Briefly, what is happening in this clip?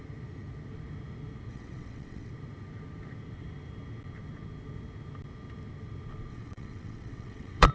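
Steady drone of a turboprop airliner's engines and propellers heard inside the cabin, with a low hum and a couple of higher steady tones.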